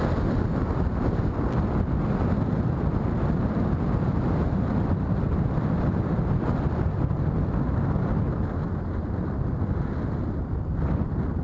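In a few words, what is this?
motorcycle wind noise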